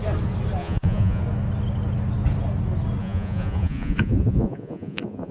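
Background voices over a steady low rumble, cut off suddenly about four and a half seconds in, leaving only a few faint clicks.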